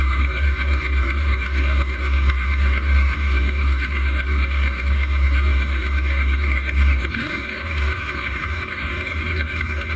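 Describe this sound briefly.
Camaro drag car's engine idling with a loud, deep rumble, heard from inside the cockpit.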